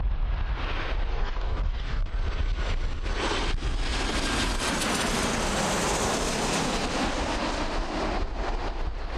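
Boeing 737-800's CFM56-7B turbofan engines on final approach, passing overhead. The jet noise swells from about three seconds in, is loudest and brightest near the middle, and fades as the aircraft moves away. A steady wind rumble on the microphone runs underneath.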